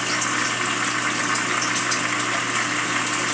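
Aquarium water circulation: a steady bubbling, trickling rush of water, with faint tiny ticks and a low steady hum underneath.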